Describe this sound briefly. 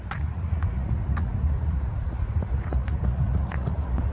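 Footfalls of several runners on snow-dusted grass, irregular steps coming closer and passing, over a low rumble of wind on the microphone.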